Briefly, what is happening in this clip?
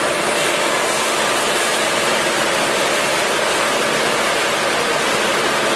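Claas Lexion combine harvester working under load at close range: a loud, steady mechanical drone of its engine, threshing and cutting gear.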